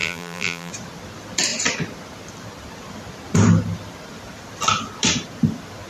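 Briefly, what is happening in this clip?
Scattered small plastic clicks and taps from handling the opened housing and parts of a rugged smartphone, about a dozen in all.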